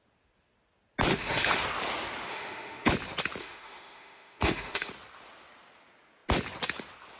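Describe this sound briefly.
AR-15 rifle fired in slow, deliberate single shots.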